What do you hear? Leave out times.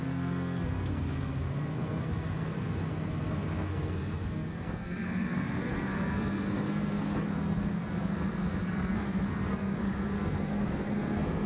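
Snowmobile engine running along a trail with rushing noise.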